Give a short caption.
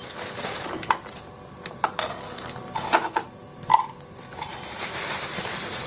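Crumbly brown sugar poured from a plastic bag into a nonstick pan.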